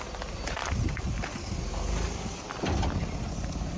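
Lexus RX300 SUV crawling over rutted soft dirt: a low steady rumble from the vehicle, broken by a few sharp knocks, the loudest about three seconds in.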